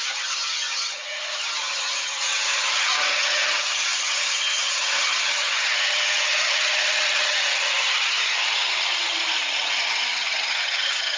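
Angle grinder grinding on the sheet-metal edge of a car's quarter panel, its motor whine dipping briefly under load. About seven seconds in it is switched off and the whine falls steadily as the disc spins down.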